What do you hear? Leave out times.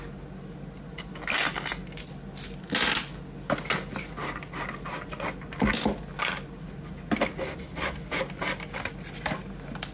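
Hard plastic parts of a hammer-shaped dice tower being handled, making irregular clicks, knocks and light rattles as the handle is twisted, the head's storage compartment is opened and pieces are set down on a wooden table. A handful of the knocks are much sharper and louder than the rest.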